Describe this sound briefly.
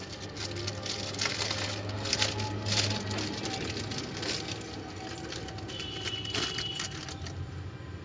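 Paper wrapping crackling and rustling as new piston rings are unwrapped and handled.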